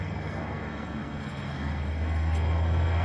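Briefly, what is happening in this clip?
Road traffic on a nearby highway, a steady low rumble that swells and eases as vehicles pass.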